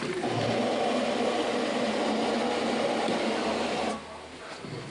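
Top-loading washing machine agitating a load of jeans in soapy water: the motor drives the wash plate with water churning steadily, then stops sharply about three and a half seconds in, a pause between agitation strokes.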